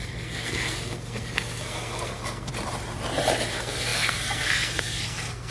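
A shop rag rubbing and wiping over the painted housing of a Detroit Diesel 8V92 Roots blower, with soft rustling and a few light clicks over a steady low hum.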